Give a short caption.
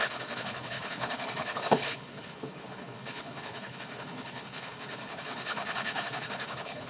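Graphite pencil scratching faintly across drawing paper in steady shading strokes as a background is darkened.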